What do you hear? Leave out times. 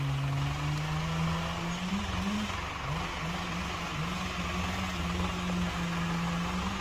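Mahindra Arjun Novo 605 DI tractor's diesel engine running under way.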